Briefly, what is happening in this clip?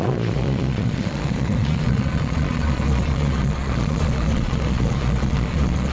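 392 cubic-inch stroker V8 of a Superformance Cobra replica, running through its side-exit exhaust.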